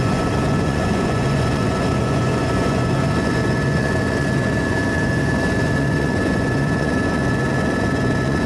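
Helicopter engine and rotor running steadily in flight: a continuous drone that pulses evenly low down, under a steady high whine.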